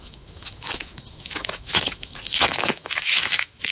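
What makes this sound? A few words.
slime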